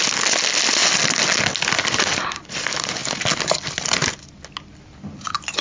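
A plastic Walkers Quavers crisp packet crinkling and tearing as it is pulled open, then lighter rustling as a hand reaches in for a crisp. The crackling fades about four seconds in.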